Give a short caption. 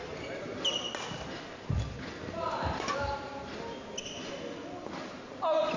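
Badminton play on a hall court.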